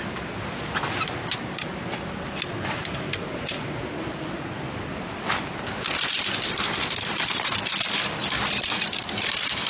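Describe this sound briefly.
Aluminium tent poles of an MSR Elixir tent clicking as shock-corded sections snap together.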